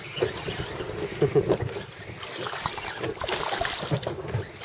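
Wind buffeting the microphone over choppy sea water lapping and splashing against a boat, an uneven rushing with frequent small splashes.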